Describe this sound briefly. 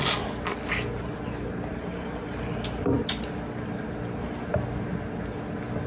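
Eating and shell-picking sounds from Alaskan king crab.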